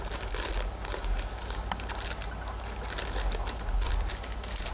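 Clear plastic zip-lock sample bag crinkling and crackling in the hands as it is handled and pulled open, over a low steady hum.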